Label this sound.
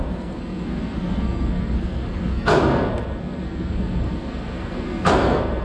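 gunshot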